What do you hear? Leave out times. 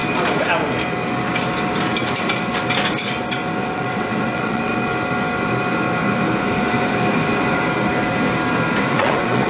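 A steady mechanical hum with several held tones, under scattered knocks and taps as plastic and carbon fibre bumper parts are handled and fitted.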